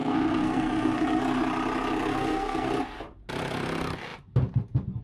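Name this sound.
power tool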